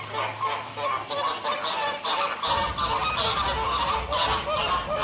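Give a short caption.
A flock of American flamingos honking: many short, goose-like calls overlapping in a constant clamour.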